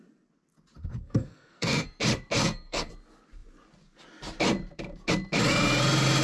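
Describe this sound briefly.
Cordless drill boring a hole through a wooden countertop for a sink drain: a few short bursts.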